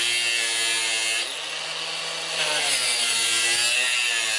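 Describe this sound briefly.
Angle grinder running with its disc pressed into the hard plastic rim of a Ford F100 steering wheel, melting the plastic.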